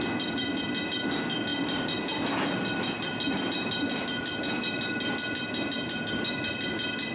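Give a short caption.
Two Griswold mechanical railroad crossing bells ringing rapidly and without pause as a double-stack intermodal freight train rolls slowly through the crossing, its wheels rumbling and clicking over the rail joints.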